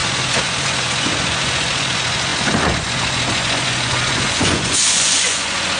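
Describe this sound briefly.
Peterbilt 320 garbage truck's diesel engine idling steadily, with a low hum coming in for two long stretches.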